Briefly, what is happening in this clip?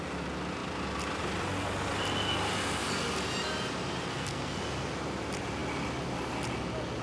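Motorcycle riding through town traffic: its engine hums steadily under a constant rush of wind and road noise, with other vehicles passing close by.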